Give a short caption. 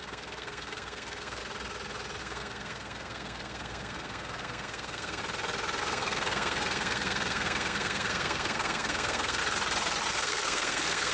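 Mitsubishi 4D32 four-cylinder diesel engine running steadily at idle, its level rising and falling.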